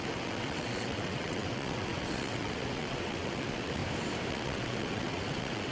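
Steady, even rushing of moving water, as from a river weir.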